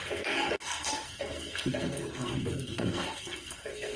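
Steel ladle stirring thin besan batter in a metal pot: a wet sloshing, with one sharp knock about half a second in.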